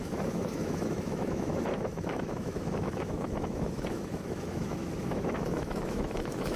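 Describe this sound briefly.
Wind buffeting the microphone on a moving motorcycle at about 35 km/h, a steady rush with the engine and road noise underneath.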